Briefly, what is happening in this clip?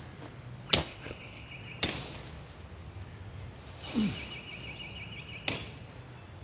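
Machete chopping brush and saplings.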